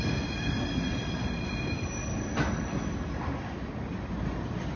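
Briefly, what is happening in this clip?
LIRR work train of flatcars rolling past: a steady rumble of steel wheels on rail with repeated clicks.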